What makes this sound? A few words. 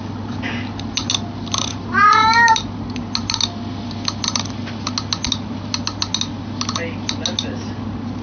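cat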